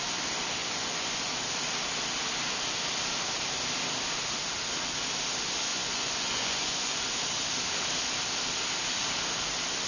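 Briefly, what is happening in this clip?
Everlast PowerPlasma 50 plasma cutter torch cutting through metal plate: a loud, steady hiss of the arc and compressed air that runs without a break.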